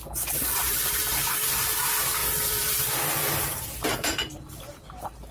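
Water running for about three seconds and stopping abruptly, followed by a few sharp knocks.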